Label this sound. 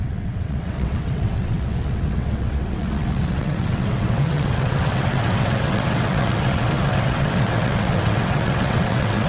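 car engine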